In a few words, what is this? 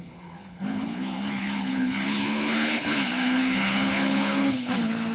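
race car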